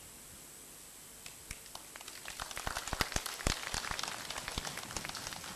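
Scattered applause from a small crowd, faint. It starts with a few separate claps about one and a half seconds in, grows denser and louder through the middle, then thins out.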